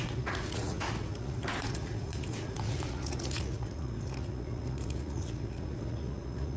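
Dry, papery garlic skins crackling and rustling as garlic cloves are peeled by hand, with scattered small clicks, over a steady low hum. It cuts off suddenly near the end.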